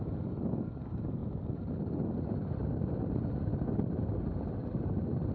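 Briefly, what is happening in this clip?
Off-road motorcycle riding along a dirt trail, its engine and wind on the helmet-mounted microphone making a steady rumble. A few sharp clicks cut through it.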